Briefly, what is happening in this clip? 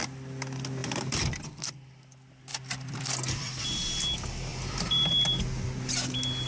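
A car.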